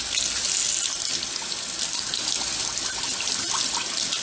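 Kitchen faucet running steadily, water splashing over a head of iceberg lettuce being rinsed under it.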